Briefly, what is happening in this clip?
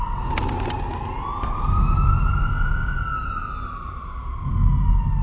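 Emergency-vehicle siren.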